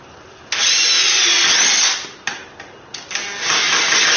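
Makita cordless drill-driver driving a screw into a wooden brace block. It runs in two bursts: a whine of about a second that drops in pitch as the screw bites, a few short blips, then a second run near the end.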